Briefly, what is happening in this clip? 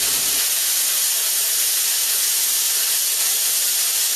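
Plasma cutter torch cutting 3 mm steel plate on 100 PSI compressed air.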